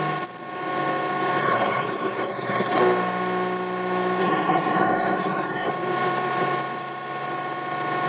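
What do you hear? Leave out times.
A Denford ORAC CNC lathe, with its spindle running, cuts a radius end on a 6082-T6 aluminium bar. The stepper motors driving the tool give a steady high whine of several tones, with some growling.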